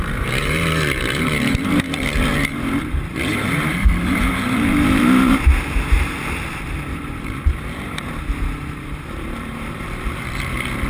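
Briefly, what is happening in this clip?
Motocross bike engine running hard, its revs climbing and dropping back again and again as the rider accelerates and shifts. Wind rushes over the microphone, and there are low thumps from the bumps in the dirt track.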